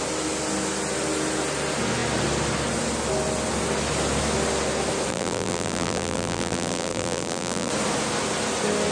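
Pressure washer jet spraying steadily onto a soaked rug, a continuous even hiss of water striking and rinsing the pile.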